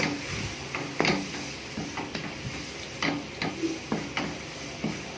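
Wooden spatula stirring and pressing thick mashed-banana halwa in ghee in a nonstick pan: irregular soft scrapes and taps of the spatula on the pan as the mash thickens.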